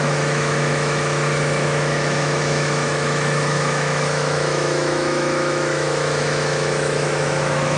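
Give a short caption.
Gas-engine pressure washer running steadily under load, with the hiss of the single-nozzle wand's water jet blasting loosened dirt off the concrete. The engine note wavers slightly now and then.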